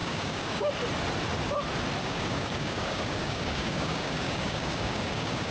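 Steady, loud rush of the Kuang Si waterfall's cascading water, with two brief faint voice sounds about one and two seconds in.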